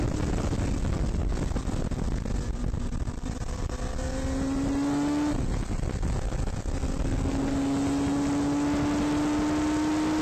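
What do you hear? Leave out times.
Radical SR3 race car's motorcycle-derived four-cylinder engine under hard acceleration, heard from the open cockpit: the pitch climbs steadily and drops sharply at each upshift, several times over, with a steady rush of wind and road noise underneath.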